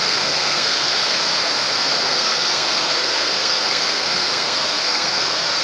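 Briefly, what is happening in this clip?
Steady rain falling on the surface of a pond, an even hiss.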